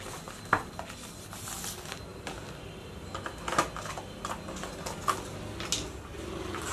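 Unboxing handling noise from a cardboard phone box and its inner packaging: scattered taps, clicks and rustles of card and plastic, with one sharp click about half a second in.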